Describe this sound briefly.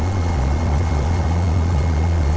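Piper PA28's piston engine running steadily at taxi power, heard faintly through the aircraft intercom as a low hum with a thin, steady high whine over it.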